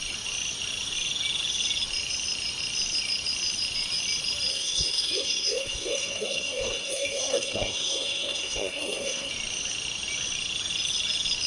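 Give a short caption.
Night-time chorus of calling animals.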